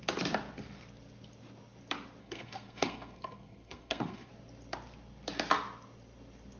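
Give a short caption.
A spoon stirring raw chicken drumettes in lemon juice in a plastic tub: irregular wet squelches and scrapes, about a dozen short ones.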